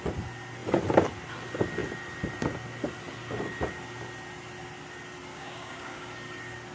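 Cardboard doll box being opened and the doll pulled out of its packaging: a run of irregular rustles, taps and knocks, loudest about a second in, stopping about halfway through. After that only a steady hum with a faint high whine remains.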